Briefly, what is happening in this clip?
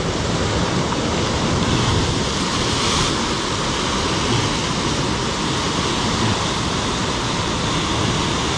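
Sea surf breaking against the rocks below, a steady rush of waves.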